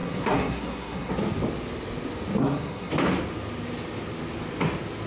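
Wooden knocks and thuds of flat slotted bed panels and shaped wooden end pieces being handled and set down on a wooden workbench: about six scattered knocks, the loudest about half a second in and near the middle, over a steady faint hum.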